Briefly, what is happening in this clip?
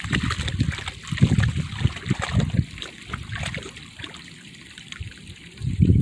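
Muddy water trickling and running down a shallow dirt channel, a steady hiss of flowing water.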